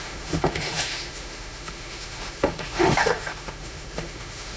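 Hands kneading a ground chicken and breadcrumb mixture in a plastic bowl, with a few light knocks against the bowl: one about half a second in, and a couple more around two and a half to three seconds in.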